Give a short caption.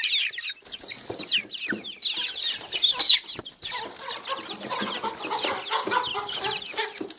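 Four-week-old Light Sussex chicks peeping nonstop, a dense chorus of short falling peeps, with lower, throatier calls now and then.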